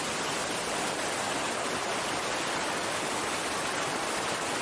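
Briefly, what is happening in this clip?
Waterfall pouring over a rock ledge, heard close from the top of the falls: a loud, steady rush of falling water.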